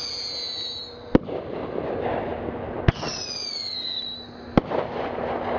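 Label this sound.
firework cake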